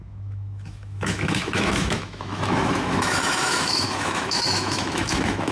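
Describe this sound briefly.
Dry dog kibble poured from a bag into a stainless steel bowl.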